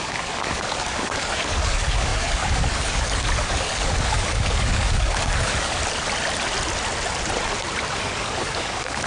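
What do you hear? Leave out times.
Shallow rocky creek flowing, a steady rushing babble of water over stones.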